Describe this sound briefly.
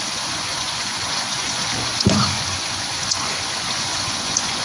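A person sipping beer, with steady background hiss throughout.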